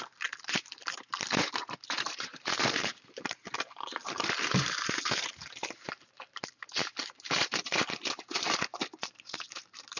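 Foil trading-card pack wrappers crinkling and crackling as they are handled and opened by hand, with many small irregular crackles and clicks.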